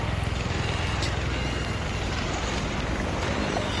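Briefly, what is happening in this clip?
Formation of Marine Corps MV-22 Osprey tiltrotors flying past overhead: a loud, deep, steady rotor drone with rapid blade chop.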